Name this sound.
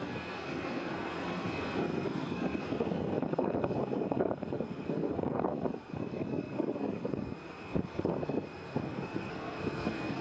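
jet engine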